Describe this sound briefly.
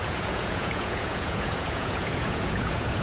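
Steady recorded rain mixed with running stream water, an even hiss of falling drops and flowing water.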